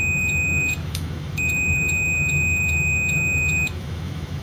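Continuity beeper of an AstroAI AM33D multimeter sounding a steady high tone, first for about a second, then again for about two seconds. Very quiet: 53.6 dBA on a sound meter.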